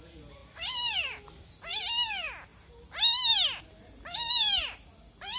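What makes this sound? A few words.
kitten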